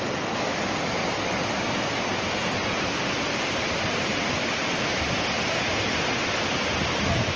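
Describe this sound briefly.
Water rushing steadily down a sloped concrete weir spillway, an even, unbroken rush that grows gradually a little louder.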